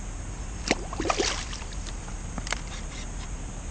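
A hooked bass splashing at the surface beside a kayak, a few short sharp splashes and knocks about a second in, around a second and a half, and near three seconds.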